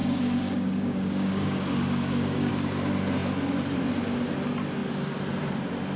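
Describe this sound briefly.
Porsche Carrera GT's 5.7-litre V10 cold-starting.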